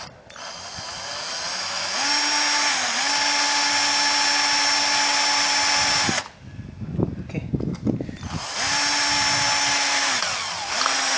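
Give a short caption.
MODERN cordless drill boring a hole through a thin piece of spoon metal.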